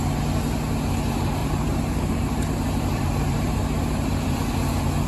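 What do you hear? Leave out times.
Heavy equipment engine running steadily, a loud, even drone.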